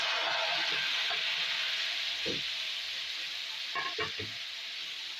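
Chopped tomatoes sizzling as they drop into hot oil in a kadai, loudest at first and slowly dying down. A metal spatula stirring them clinks against the pan a few times, about two and three and a half seconds in.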